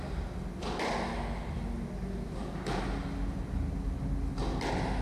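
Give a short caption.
A squash rally.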